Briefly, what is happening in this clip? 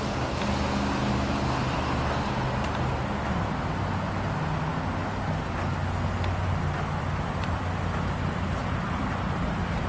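Pickup truck engine idling, a steady low hum with a few tones that shift slightly in pitch, over outdoor background noise.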